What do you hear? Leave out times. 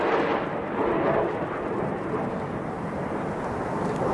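Jet engine noise from an F-16 fighter passing close and flying away.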